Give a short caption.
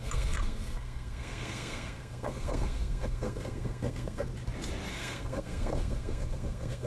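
Steel fude nib on a fountain pen scratching across paper in uneven strokes, with sharp ticks as the nib is set down and lifted. The scratchiness is the nib's bad feedback, a coarseness that the writer puts down to the way the plating is done.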